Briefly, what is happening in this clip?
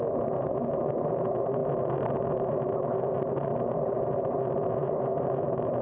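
Steady rush of wind and tyre noise picked up by a bicycle's handlebar-mounted camera while riding along a paved street.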